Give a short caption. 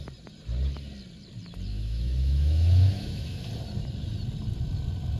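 Maruti Suzuki Alto 800's small three-cylinder petrol engine revving in rising bursts.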